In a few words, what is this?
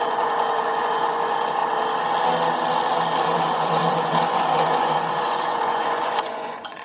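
drill press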